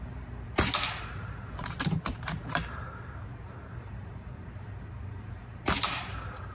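Two shots from an AEA .22 air rifle with a shortened barrel shroud, about five seconds apart. Each sharp crack is followed a second or so later by a few smaller sharp clicks.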